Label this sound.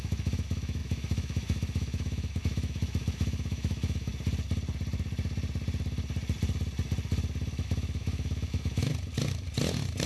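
motorcycle engine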